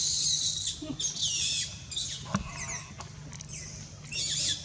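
Baby macaque giving high-pitched squealing screeches in bursts: one about a second long at the start, another just after a second in, shorter squeaks in the middle, and a last burst near the end.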